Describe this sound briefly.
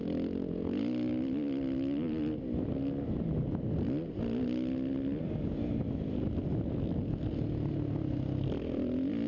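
Motocross bike engine under hard riding, revving up and dropping off again and again as the rider accelerates, shifts and backs off through the track, heard loud from on the rider's helmet.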